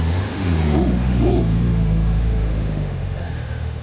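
Land Rover Defender's diesel engine running hard under load as it drives fast into deep flood water, with water rushing and splashing against the vehicle.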